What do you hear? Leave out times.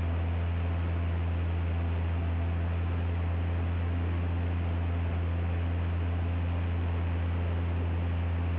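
Airboat's aircraft engine (a Lycoming) and propeller running at a steady cruise: a loud, unchanging low drone with a rushing noise over it.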